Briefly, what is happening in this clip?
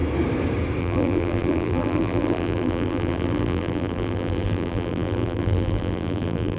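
Daegu Metro Line 1 subway car running between stations, heard from inside the car.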